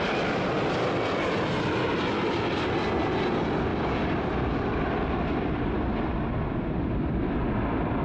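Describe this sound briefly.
Jet engines of a United Boeing 767 at takeoff thrust as it lifts off and climbs away: a loud, steady roar that gradually loses its hiss.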